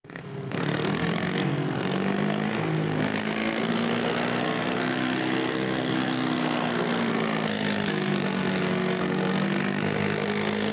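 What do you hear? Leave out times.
Modified-class 16 hp garden tractor engine running hard under load during a pull.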